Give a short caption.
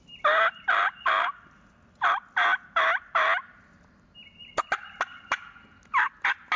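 Wild turkey gobbler gobbling hard at close range.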